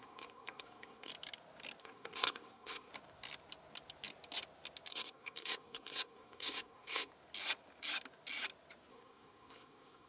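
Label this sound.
ratchet wrench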